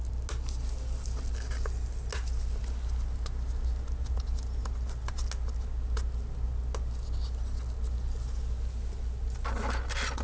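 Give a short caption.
Scattered light clicks and taps of a plastic prying tool working at the metal battery-connector latch on a MacBook Air M1's logic board.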